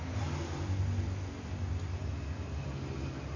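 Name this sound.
cutlery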